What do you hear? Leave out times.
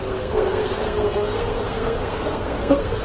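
Honeybees buzzing around honeycomb, a steady hum that wavers a little in pitch.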